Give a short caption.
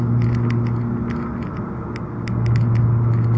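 Car cruising at about 130 km/h, heard from inside the cabin through a dashcam.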